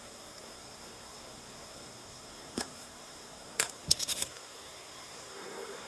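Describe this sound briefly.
Wire stripper clicking and snipping on thin insulated wires: scattered sharp snaps.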